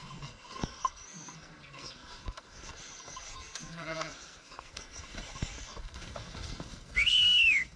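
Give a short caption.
Sheep bleating a few times in a pen, mixed with short high-pitched whistling sounds.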